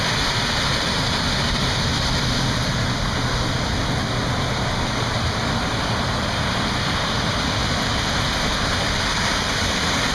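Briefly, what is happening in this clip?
Ocean surf breaking and washing up the beach: a steady, even rush of waves.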